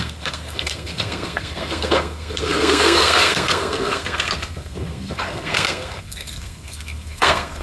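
Tool belts rattling and small clicks of a tape measure being pulled out and used. About seven and a half seconds in comes one sharp snap, a chalk line being snapped on the wall to mark the next course.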